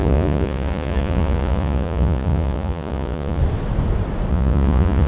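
Steady wash of ocean surf, with wind buffeting the microphone, cutting in abruptly at the start.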